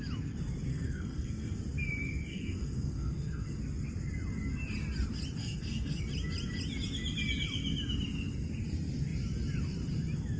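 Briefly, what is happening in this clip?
Dawn chorus of birds over a steady high insect drone. It is full of short falling chirps and calls.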